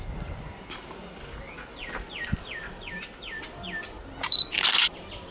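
A mirrorless camera's shutter fires about four and a half seconds in, the loudest sound, with a short high beep just before it. Earlier a bird calls a quick run of about six short falling notes.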